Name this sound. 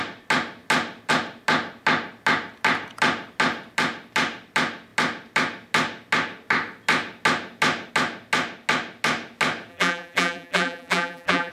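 hammer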